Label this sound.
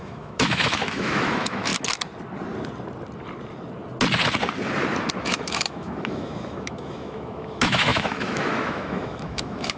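gunshot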